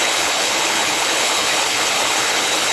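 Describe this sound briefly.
Stand-mounted electric diamond core drill with a water-fed bit running steadily as it bores into a concrete floor: a constant motor whine over a coarse grinding noise.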